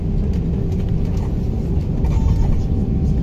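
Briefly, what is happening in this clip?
Cabin of a KamAZ-6282 electric bus on the move: a continuous low road and tyre rumble with a steady hum from the drive, and light scattered rattles and clicks.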